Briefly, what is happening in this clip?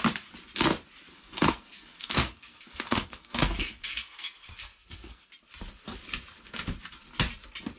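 Cardboard shipping box being opened and its packing and parts handled: a run of irregular rustles and knocks.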